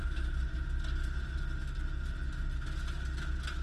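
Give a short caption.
Woods BB84X rotary cutter shredding dense brush, driven by a Valtra A95 tractor: the steady drone of the diesel engine and spinning blade, with constant crackling and snapping as branches are chopped.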